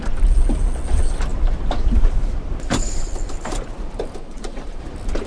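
Fishing reel whirring in two short high buzzes, each about a second long, one near the start and one about two and a half seconds in, as a hooked kingfish pulls against a hard-bent rod. Heavy low wind rumble on the microphone underneath.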